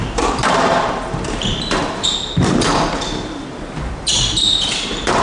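Squash rally: sharp cracks of the ball off racket and walls, about one a second, with short high squeaks of shoes on the court floor between the shots.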